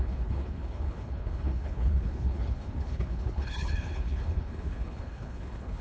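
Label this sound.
tram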